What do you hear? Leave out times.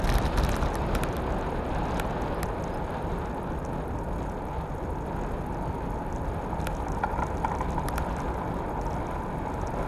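Wind rushing over the microphone of a handlebar-mounted camera on a road bike rolling along asphalt, with tyre noise and scattered small clicks.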